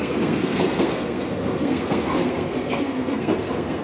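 Chichibu Railway electric local train running between stations, heard from inside the car: a steady rumble of wheels on rails with light clicks from the track.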